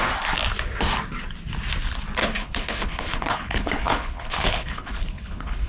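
Light handling noise as a foam RC-plane wing is pushed into its fuselage: foam and plastic parts rubbing and creaking, with scattered small clicks and rustles of wires.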